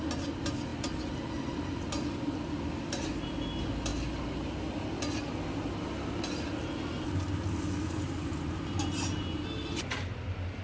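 Eggs sizzling on a flat iron tawa, with a steel spatula scraping and tapping on the hot metal in scattered sharp clicks as the eggs are worked and lifted off.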